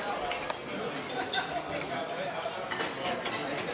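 Busy restaurant dining room: many diners talking at once, with cutlery and glassware clinking now and then.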